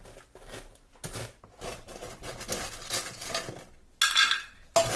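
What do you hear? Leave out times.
Kitchenware and utensils handled.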